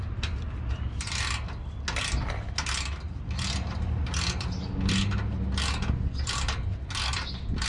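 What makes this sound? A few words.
ratchet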